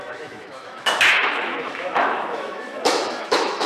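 Sharp clacks of pool balls striking each other: one about a second in, then three in quick succession near the end, over background voices.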